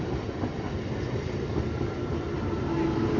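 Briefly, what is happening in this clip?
A Medha-equipped electric multiple unit local train approaches and runs past, its wheels clattering over the rails.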